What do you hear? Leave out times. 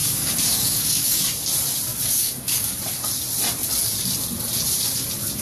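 A steady spray of water from a hose hissing onto the backs of pigs and the wet pen floor as they are washed.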